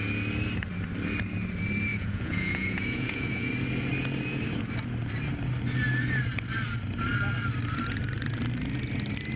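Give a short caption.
Racing ride-on lawn mower engine running hard at high revs, heard from on board, with a high whine that rises and falls over and over as the mower speeds up and slows.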